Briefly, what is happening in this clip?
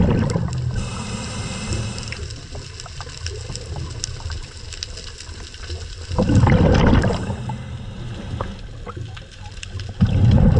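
A scuba diver breathing through a regulator underwater: a hiss on each inhale.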